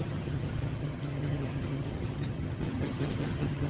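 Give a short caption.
Double-stack intermodal freight train's container well cars rolling past: a steady low rumble of steel wheels on rail, with occasional clicks.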